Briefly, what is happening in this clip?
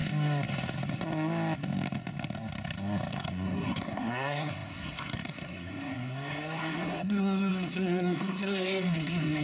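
Rally cars, among them a Mitsubishi Lancer Evolution and a Peugeot 208, driving past one after another at speed, their engines revving up through each gear and dropping back at every shift.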